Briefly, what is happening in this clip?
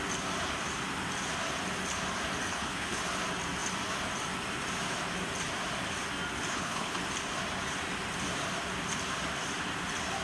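High-speed screen printing machine running: a steady, loud mechanical noise with a low hum.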